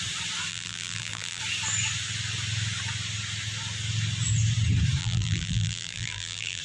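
Outdoor garden ambience: a steady high hiss with a few faint bird chirps over it. A low rumble swells about four and a half seconds in and fades about a second and a half later.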